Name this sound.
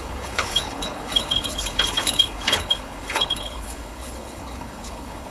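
toy ball bell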